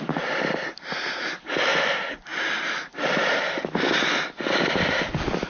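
A man panting hard in quick, regular breaths, out of breath from climbing a steep slope. His footsteps crunch in the snow between the breaths.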